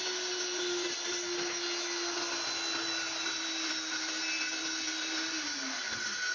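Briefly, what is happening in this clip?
Handheld circular saw running and cutting through a laminated plywood sheet, with a steady motor note.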